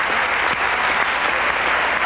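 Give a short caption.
Arena crowd applauding a gymnast's vault.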